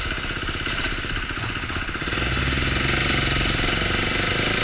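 Motorcycle engine at low revs with its firing pulses plain to hear. About two seconds in it settles into a steadier, slightly louder drone as the bike pulls away.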